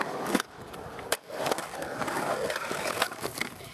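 Skateboard wheels rolling on a concrete bowl, with several sharp clacks of the board. A knock near the end as the skater falls.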